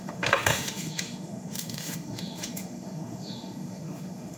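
Plastic piping bag of pancake batter crinkling as it is handled, with a few short rustles and clicks while its tip is snipped off with scissors.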